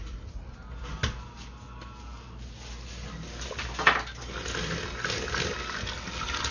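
Electric hand mixer shredding cooked chicken in a stainless steel bowl, on low speed. It goes quiet apart from a click about a second in, then a sharp knock about four seconds in, after which the mixer runs again.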